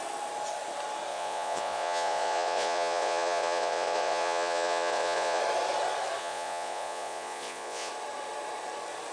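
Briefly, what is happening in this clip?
Milling machine running.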